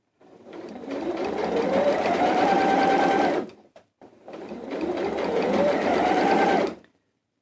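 Domestic sewing machine stitching a seam in two runs: each time the motor speeds up with a rising whine, holds its speed, then stops short, with a brief pause between the runs.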